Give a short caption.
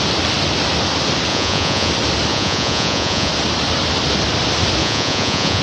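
Steady rush of water from a mountain waterfall.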